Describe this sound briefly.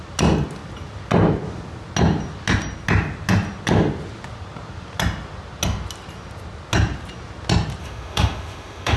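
Forged Sibin hatchet chopping and shaving a bog oak stick stood on a wooden chopping block.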